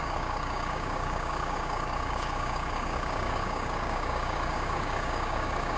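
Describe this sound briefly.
Diesel engines of fire apparatus running as a fire engine pulls out of the firehouse bay and drives past, with short air-brake hisses. A steady high tone is heard for the first part.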